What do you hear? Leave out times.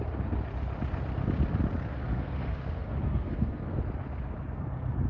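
Wind buffeting the microphone over the distant engine noise of a Cessna Citation CJ2+ business jet rolling out on the runway.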